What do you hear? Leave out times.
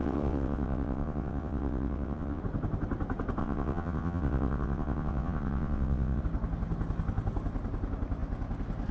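UH-1 'Huey' helicopter running, its two-bladed main rotor beating in rapid, even pulses over a steady low engine drone.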